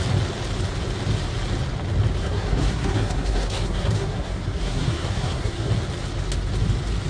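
Heavy rain and strong wind pounding a moving car, heard from inside the cabin: a dense, steady hiss of rain over a deep rumble.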